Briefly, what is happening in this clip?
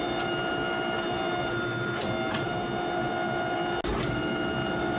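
Hydraulic forging press running with a steady whine while its punch is driven into a red-hot steel billet to punch a hatchet eye, with a few sharp knocks scattered through.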